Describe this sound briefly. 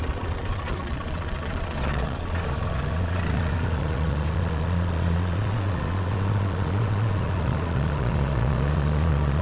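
Fiat Someca 500 tractor's diesel engine running steadily under load while pulling a plough through the soil.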